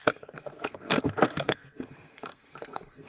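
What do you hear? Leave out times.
Close rustling with a string of sharp knocks and clicks.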